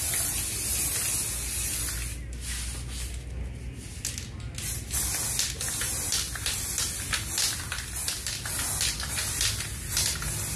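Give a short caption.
Aerosol spray can of Elasti Dip rubberized coating hissing as it is sprayed.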